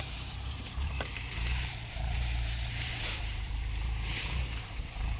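Steady low engine rumble from heavy machinery running, with wind buffeting the microphone.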